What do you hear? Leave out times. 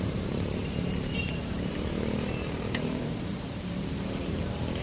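Motorcycle engine running steadily while riding along in traffic, with road noise.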